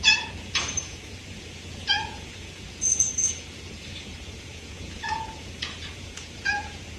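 A kitten mewing faintly: four short, high-pitched mews spaced a second or more apart.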